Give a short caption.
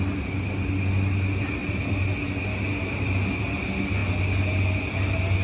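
JR East E235 series 1000 subseries electric train pulling away and gathering speed, its motor whine rising in pitch over a steady low hum.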